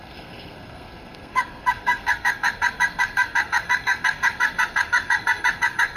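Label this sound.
woodpecker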